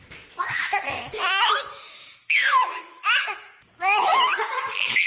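A baby and a young child laughing in several short, high-pitched bursts.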